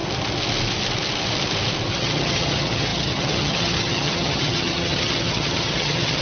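Heavy rain falling on a moving car's windshield and roof, heard from inside the cabin, with the steady hiss of tyres on the wet road and a low road rumble beneath.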